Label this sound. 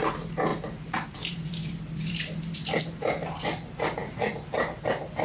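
scissors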